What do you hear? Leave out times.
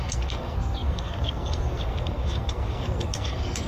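Small birds chirping in short repeated calls over a low steady outdoor rumble, with scattered light clicks.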